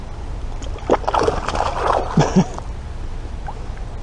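Water splashing and sloshing beside a kayak for a couple of seconds, starting about half a second in, over a steady low rumble.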